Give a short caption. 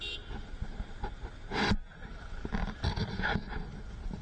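Steady city street traffic.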